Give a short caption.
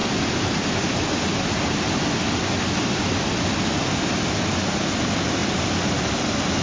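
Small waterfall pouring into a rocky pool and running off as a shallow cascading stream: a steady, loud rush of falling water.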